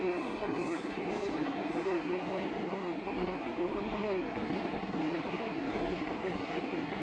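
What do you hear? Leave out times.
Moscow Metro Rusich (81-740/741) articulated train running at speed through a tunnel, heard inside an empty car: a loud, steady rumble and hum of the wheels and running gear.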